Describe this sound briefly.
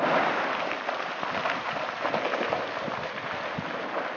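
Rocks falling down a cliff gully: a few knocks.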